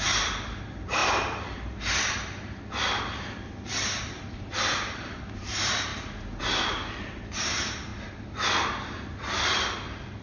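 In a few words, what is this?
breathing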